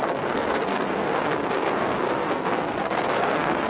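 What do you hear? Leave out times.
Steady wind rush and road noise inside a moving vehicle driving with a window open, the wind buffeting the microphone.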